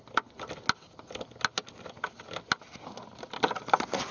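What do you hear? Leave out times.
Socket ratchet clicking in quick runs as two 8 mm bolts are backed out of a purge valve's mounting bracket, broken by a few louder rustles and knocks of handling.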